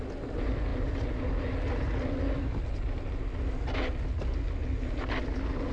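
Steady, loud rumble of wind buffeting a camera microphone and knobby tyres rolling on a dirt trail as a mountain bike is ridden, with a couple of short clicks about four and five seconds in.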